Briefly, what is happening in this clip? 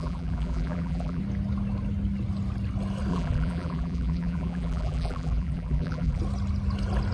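Small waves lapping on a pebble shore, with a steady low hum running through most of it.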